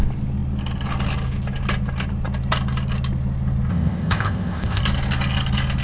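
Nissan NV1500 cargo van's engine idling steadily, with scattered metal clicks and scrapes of a floor jack and its handle being worked under the rear end. A heavy low thump comes a fraction of half a second in.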